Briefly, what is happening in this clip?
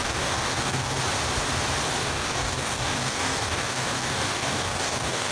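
Two-tiered mountain waterfall pouring down a rock face: a steady, even rush of falling water, mostly high hiss, without change.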